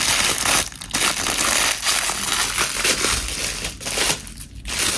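Product packaging being handled and torn open: a continuous rustle broken by short pauses about a second in and again near the end.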